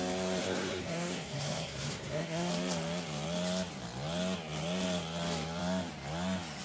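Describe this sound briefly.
Stihl FS 90 R string trimmer's small 4-MIX engine running under load as the line cuts tall weeds and grass, its pitch wavering up and down with the throttle.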